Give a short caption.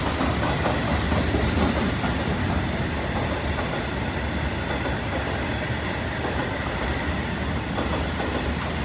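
A train passing on the line through the station.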